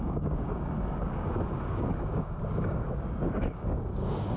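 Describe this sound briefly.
Surf water rushing and splashing under a longboard riding a breaking wave, with wind buffeting the board-mounted camera's microphone.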